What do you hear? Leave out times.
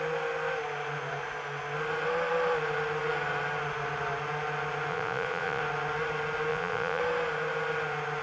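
Electric motors of a small multirotor drone whirring in flight.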